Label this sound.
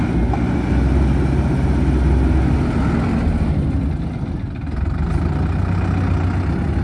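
diesel engine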